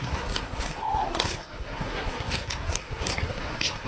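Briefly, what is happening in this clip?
Close-miked mouth sounds of eating soft cream cake: a string of sharp, irregular clicks and smacks from chewing, over a steady low rumble.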